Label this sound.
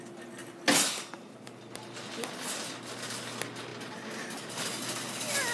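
bang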